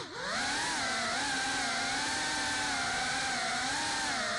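GEPRC CineLog35 cinewhoop's brushless motors and ducted propellers whining loudly in flight. There is a brief dip in pitch and loudness just after the start, then a steady, slightly wavering pitch.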